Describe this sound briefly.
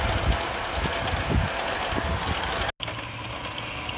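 G-scale model trains running on an outdoor garden railway: a steady running noise of wheels and motors on the track, swelling slightly as a model diesel locomotive passes close.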